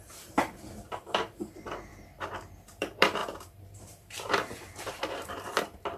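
Pet rats moving about their wire cage: irregular light clicks, knocks and scrabbles as their claws catch on the hanging plastic tube, the hammock and the bars, dying down near the end.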